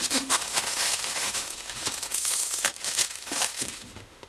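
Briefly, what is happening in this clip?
Unboxing handling: a cardboard box opened and plastic wrap crinkled and pulled off the product box, with scattered taps and clicks.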